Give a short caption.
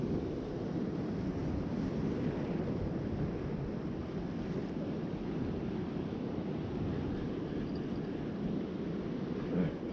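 Ocean surf washing over rocks, with wind buffeting the microphone: a steady rushing noise.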